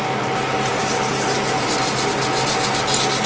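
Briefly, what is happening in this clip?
Kitchen knife scraping along a wooden cutting board in a run of short strokes as it cuts the skin away from a raw isaki (chicken grunt) fillet.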